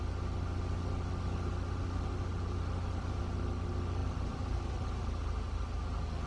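Light single-engine propeller plane's engine and propeller droning steadily, heard from inside the cockpit while descending toward a runway.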